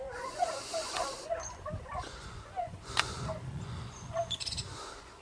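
Pack of fox-hunting dogs yelping and baying in many short, overlapping cries, with a sharp click about three seconds in.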